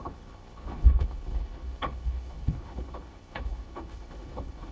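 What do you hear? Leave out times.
Irregular clicks and knocks from fishing tackle, a rod and spinning reel, being handled aboard a small boat, with a few low thumps.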